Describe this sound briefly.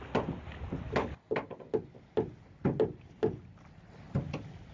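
Hammer driving nails into the wooden planks of a boat hull.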